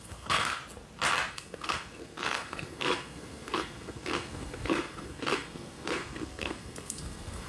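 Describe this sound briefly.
Dry chalk bar bitten and chewed.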